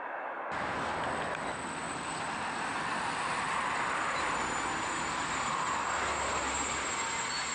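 Empty freight container flat wagons rolling along the rails, a steady noise of steel wheels on track that sets in suddenly about half a second in, with a single sharp click shortly after.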